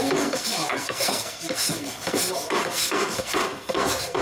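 A hand tool scraping and rasping on wood in quick repeated strokes, about three a second.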